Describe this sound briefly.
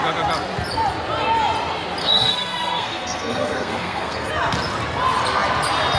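Indoor volleyball gym din: many overlapping voices of players and spectators echo in a large hall. Sneakers give brief high squeaks on the hardwood floor, and balls are struck and bounce with frequent knocks.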